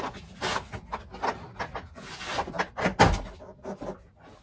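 Irregular plastic clicks and knocks from hands working on a car's inner door trim panel, with a short rustle a little past two seconds in and one louder knock about three seconds in.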